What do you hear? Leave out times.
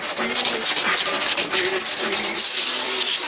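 A sanding pad is rubbed by hand over the steel door of a 1966 Ford Mustang in rapid back-and-forth strokes, with a scratchy hiss.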